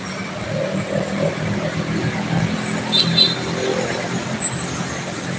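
Road traffic in a slow jam: a steady low drone of idling and creeping car and bus engines under a wash of traffic noise, with a brief high squeak about two and a half seconds in.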